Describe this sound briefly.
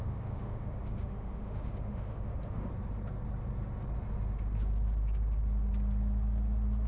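Cab-interior drone of a MAN TGX 440 truck's straight-six diesel running on the road, its note and load shifting a few times.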